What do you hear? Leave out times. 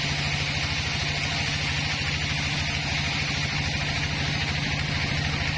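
Horizontal band sawmill running steadily as its blade saws lengthwise through a log: a constant machine drone with a low hum under the hiss of the cut.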